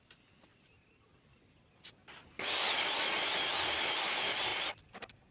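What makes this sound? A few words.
table saw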